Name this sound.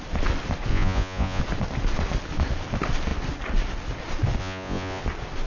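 footsteps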